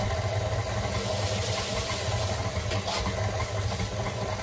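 KitchenAid tilt-head stand mixer running steadily, its dough hook kneading wholemeal bread dough.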